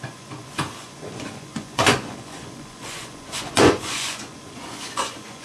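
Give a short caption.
Separate knocks and clunks as a filter insert is slid into an Aprilaire air cleaner cabinet and the cabinet's door is handled: a few light knocks.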